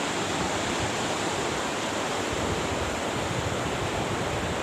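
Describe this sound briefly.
Steady rushing of a muddy river in monsoon flood.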